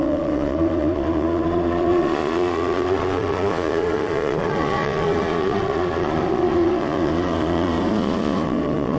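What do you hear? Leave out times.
Stock car's V8 engine at racing speed, heard from a camera on board the car.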